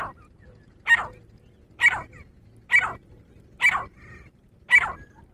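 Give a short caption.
Grey francolin calling.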